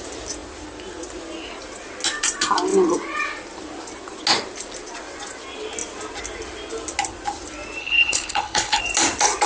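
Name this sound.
kitchen handling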